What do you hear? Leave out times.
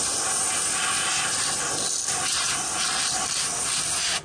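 Compressed air blowing steadily through an airbrush to dry the fresh paint on a lure, a loud hiss.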